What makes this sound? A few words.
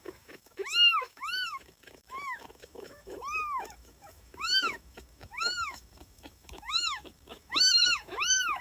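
kitten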